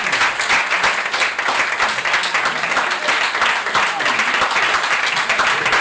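Audience applauding: dense, steady clapping from many hands, with voices mixed in.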